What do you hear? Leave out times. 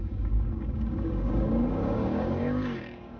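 Muscle cars pulling out one after another over a low engine rumble.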